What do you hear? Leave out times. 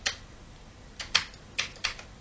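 Keys being pressed on a Commodore 128's mechanical keyboard: about a dozen separate clicks at uneven spacing, as the Escape X combination for switching between 40- and 80-column mode is tried.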